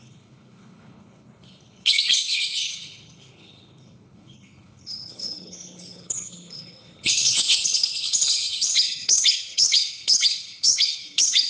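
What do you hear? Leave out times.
Lovebird calling.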